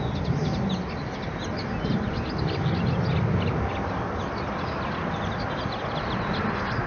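Distant low rumble of a Boeing 787-9's jet engines as the airliner taxis onto the runway, with small birds chirping over it in quick short calls.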